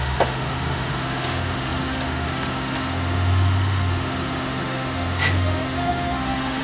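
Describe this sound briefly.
Steady low engine hum, like a motor vehicle idling.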